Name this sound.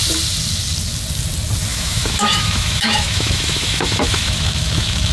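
frying butter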